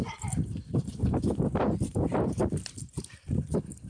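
Handling noise from a phone with its lens covered: loud scuffing and knocking against the microphone, in irregular thumps about three a second.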